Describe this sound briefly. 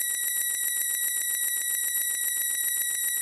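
A boy's high-pitched squeal, held at one unchanging pitch with its overtones and never breaking, stretched out as a seamless loop.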